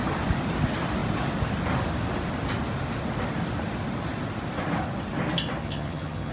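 Cats chewing and tearing raw chicken off metal plates, over a steady hiss of background noise, with a few sharp clicks and the loudest click about five and a half seconds in.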